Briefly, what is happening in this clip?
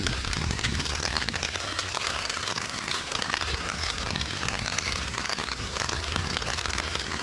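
Steady rain falling, an even hiss throughout.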